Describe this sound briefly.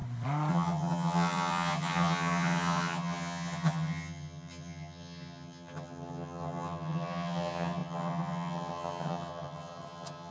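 Rally car engines at full throttle on a special stage, the engine note climbing and dropping again and again through gear changes and lifts.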